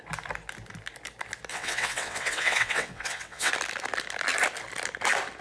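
Sports card pack wrapper crinkling as it is handled and torn open, a dense crackling that builds through the middle, with one sharp, loud crackle near the end.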